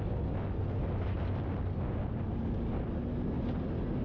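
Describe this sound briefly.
CFMoto 1000's engine pulling hard as the machine is driven fast over a rough trail.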